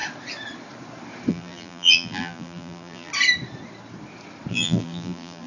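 Rainbow lorikeets giving about five short, high-pitched calls, the loudest about one and a half seconds in, with a couple of soft low thumps in between.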